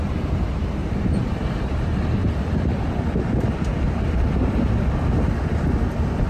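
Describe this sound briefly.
Road and wind noise inside a moving car, with wind buffeting the microphone in a dense low rumble.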